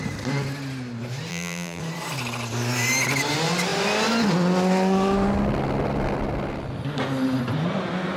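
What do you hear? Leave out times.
Skoda Fabia Rally2 rally cars driving hard at speed, their turbocharged four-cylinder engines revving up and dropping back again and again through gear changes, with tyres scrabbling and sliding on gravel.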